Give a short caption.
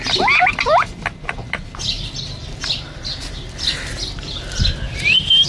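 Alexandrine parakeets calling in short, shrill chirps and squawks.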